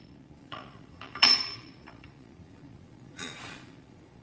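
Steel pipe clanking against metal as it is set into a pipe-cutting machine: three separate knocks, the loudest about one and a half seconds in with a short metallic ring.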